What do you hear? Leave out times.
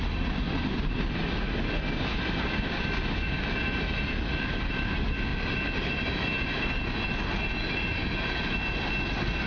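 Freight train of open-top hopper cars rolling past at a grade crossing: a steady rumble and clatter of steel wheels on rail, with a high tone held steady above it.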